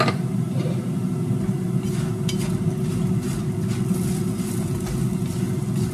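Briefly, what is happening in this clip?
Food sizzling in a pan on a hot stove over a steady low hum.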